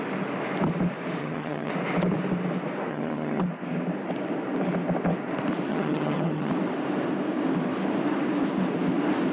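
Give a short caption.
Bombardier R142 subway train heard from inside the car as it pulls out of the station and picks up speed into the tunnel.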